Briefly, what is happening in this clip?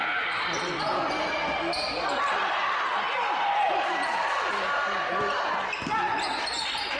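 Basketball game in a gym: the ball bouncing on the hardwood, with a few sharp knocks, under a steady run of voices from players, benches and spectators.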